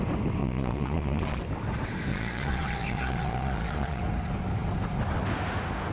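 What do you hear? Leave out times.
Sodi rental go-kart's engine running on a lap, its pitch dipping and rising with speed through the corners, over a heavy low rumble and wind on the onboard microphone.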